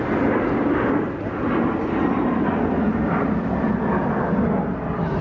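Wind buffeting the microphone outdoors: a loud, steady low rumble.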